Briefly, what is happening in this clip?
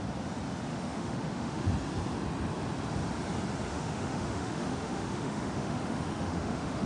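Floodwater rushing over a concrete dam spillway and churning in the white water below, a steady dense rush of falling water.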